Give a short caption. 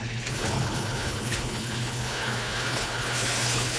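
Tools scraping and rubbing on a hard surface, over a steady low hum.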